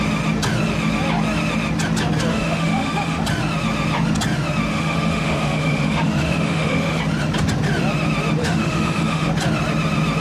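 Streamliner C-16's inline 16-cylinder engine, built from two Buick straight-eights joined end to end, idling loudly and given quick throttle blips about once a second. Each blip jumps up suddenly and falls back to idle.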